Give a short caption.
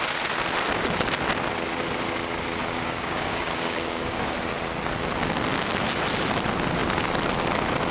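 Bell 407 helicopter in flight, heard from inside the cabin: a loud, steady rush of turboshaft engine and four-blade rotor noise.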